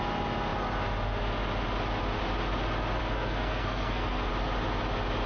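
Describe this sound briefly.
Concrete mixer truck's diesel engine running steadily with a deep hum as the truck moves slowly along the street.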